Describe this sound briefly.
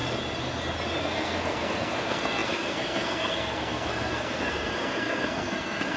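Empty Norfolk Southern double-stack freight cars rolling over a steel girder overpass: a steady rumble of wheels on rail, with several high squealing tones from the wheels drifting over it.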